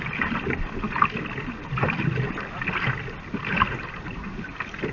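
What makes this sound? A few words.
canoe paddling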